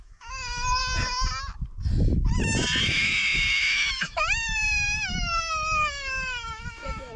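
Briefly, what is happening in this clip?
A child crying in three long, drawn-out wails.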